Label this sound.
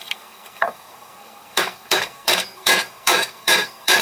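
hammer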